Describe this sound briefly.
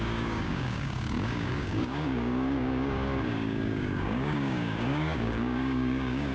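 Kawasaki motocross bike's engine, heard close up from the bike itself, revving up and down over and over as the rider accelerates, shifts and rolls off through the turns of a dirt track.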